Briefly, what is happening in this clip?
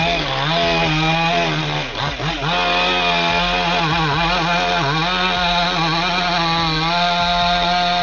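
Two-stroke chainsaw revved up to full speed and held there, its pitch dipping briefly now and then as it bogs under load cutting into a coconut palm trunk.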